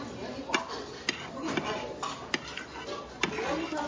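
Stainless steel spoon and chopsticks clinking and scraping against a ceramic plate of noodles while eating, with about five sharp clicks spread through.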